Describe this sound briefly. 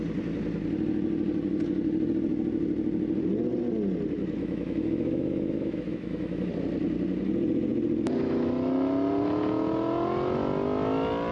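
Yamaha MT-10 motorcycle engine running at a steady pitch on the move.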